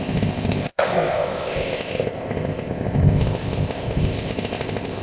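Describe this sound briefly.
Two-stroke chainsaw running loud, its engine revved up and let back down several times, the pitch rising and falling with each throttle burst, with stretches of steady running in between.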